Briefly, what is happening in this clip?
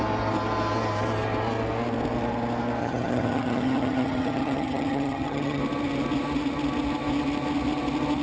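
A racing powerboat's outboard engine at high revs, heard up close from onboard at speed.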